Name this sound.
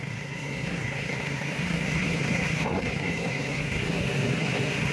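vehicle engine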